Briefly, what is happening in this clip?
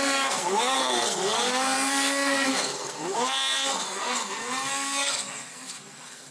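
Two-stroke snowmobile engine revving up and down in repeated throttle blips.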